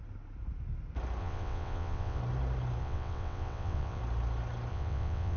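A vehicle engine idling: a steady low hum that comes in abruptly about half a second in, over a background hiss.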